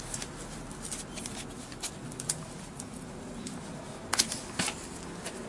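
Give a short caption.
Sneakers being pulled on by hand: scattered soft clicks and scuffs of shoe and skin.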